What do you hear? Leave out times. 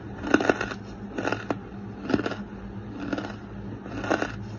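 Close-miked chewing of lump charcoal.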